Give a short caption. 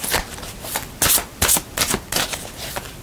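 The Lover's Path tarot deck shuffled by hand.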